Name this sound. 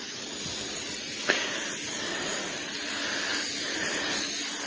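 spray can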